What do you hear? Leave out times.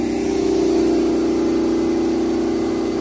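Detroit Diesel 12V-149 two-stroke V12 diesel of a 1250 kW generator set running steadily.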